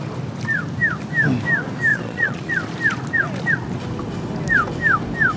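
A person's whistled call to summon crocodiles: short, squeaky notes that each fall in pitch, about three a second, in runs with a short pause partway through.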